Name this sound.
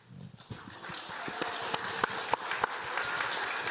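applause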